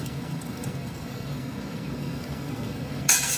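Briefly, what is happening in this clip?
A metal spoon stirs fried chicken pieces through simmering sweet and sour sauce in a pot, scraping and clinking against the pot.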